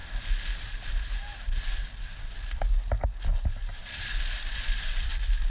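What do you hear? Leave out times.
Wind buffeting the helmet-mounted camera's microphone during a fast downhill mountain-bike descent, over a rumble of tyres and bike chatter on the dirt trail.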